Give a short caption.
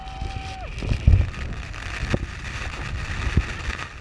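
Steady roar of Niagara Falls and its blowing spray, with wind buffeting the microphone in low thumps.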